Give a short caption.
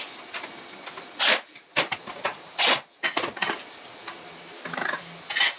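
Makita cordless nailer firing nails into a wooden frame.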